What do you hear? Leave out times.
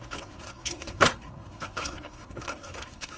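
Wooden stick scraping paint-stripper gel and lifted paint off metal toy-truck parts in an aluminium foil pan: irregular scratching with sharp clicks and taps against the metal.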